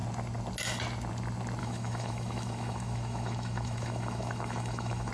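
Thick avial, a coconut-and-vegetable curry, simmering uncovered in a saucepan: soft bubbling and popping as its water cooks off, over a steady low hum. One sharp click a little under half a second in.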